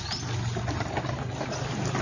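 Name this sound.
pouring water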